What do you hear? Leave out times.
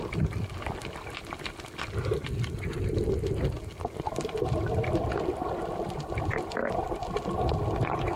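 Muffled underwater sound recorded by a camera submerged in the sea.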